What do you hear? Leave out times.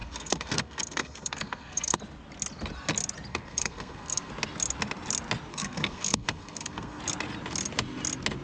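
Ratchet wrench with an E14 socket clicking in quick strokes, running down and tightening the door check strap bolt on a Mercedes W221 front door after a new bushing has been fitted to cure a flappy door stop.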